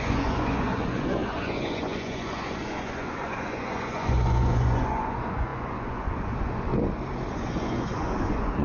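Urban street ambience with road traffic passing off-picture. A heavier low rumble comes about four and a half seconds in, and a couple of short knocks come near the end.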